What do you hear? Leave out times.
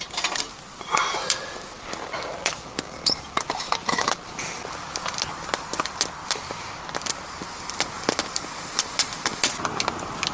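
Wood fire crackling in a small portable fire box, with many sharp, irregular cracks and pops.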